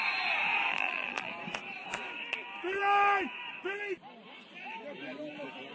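Players and spectators shouting across a football pitch, with five sharp, evenly spaced claps in the first half and one loud drawn-out shout about two and a half seconds in.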